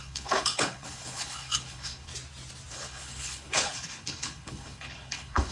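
Handling noises from paper food cups and a plastic seasoning sachet on a table: a few sharp taps and knocks, loudest about four seconds in and twice near the end, over a low steady hum.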